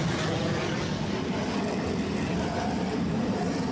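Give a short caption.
Military jets passing low overhead.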